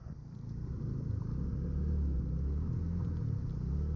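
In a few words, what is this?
motorcycle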